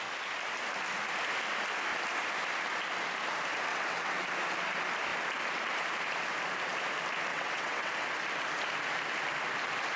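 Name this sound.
applause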